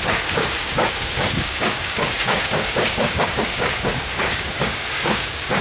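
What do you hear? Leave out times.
SY-class 2-8-2 steam locomotive working hard to keep a heavy loaded coal train moving.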